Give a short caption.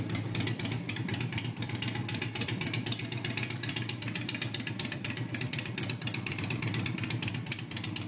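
Harley-Davidson Softail Deuce's V-twin idling steadily through a Vance & Hines 2-into-1 exhaust with the baffles removed.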